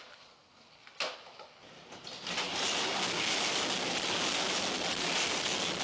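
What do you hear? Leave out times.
MTA elevated subway train running over the steel viaduct overhead.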